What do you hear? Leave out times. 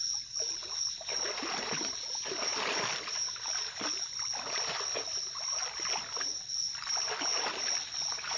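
A person wading through swamp water.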